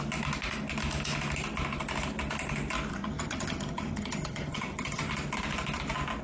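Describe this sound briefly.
Fast, continuous typing on a Ziyoulang K3 98-key mechanical keyboard with red linear switches: a dense run of key clacks.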